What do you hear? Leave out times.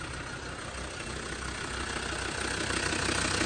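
Land Rover Defender TD5 2.5-litre five-cylinder turbodiesel idling steadily at running temperature.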